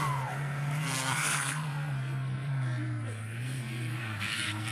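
Engine of an off-road 4x4 driving hard on a dirt course: a steady drone that drops slightly in pitch, with three louder surges of revving.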